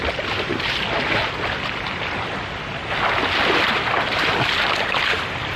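Rushing river water, a steady hiss that swells about three seconds in, with a few light clicks.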